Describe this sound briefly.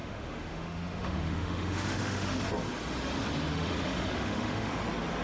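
Iyo Railway type 50 streetcar with nose-suspended traction motors running slowly along street-running track over steady city traffic noise.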